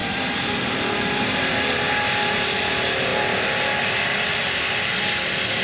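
Finnair Airbus A350's two Rolls-Royce Trent XWB turbofans at high thrust as the airliner rolls down the wet runway on its takeoff run: a steady, loud jet rush.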